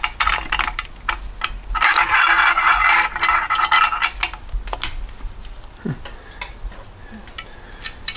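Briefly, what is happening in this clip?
Plastic wrapping rustling and light metal clicks as a stainless steel exhaust header is fitted to a motorcycle's cylinder head and its flange nuts are started by hand.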